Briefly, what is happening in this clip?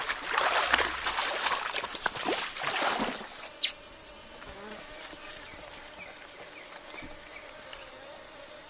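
River water splashing and sloshing as people wade through shallow water hauling a net, in irregular surges.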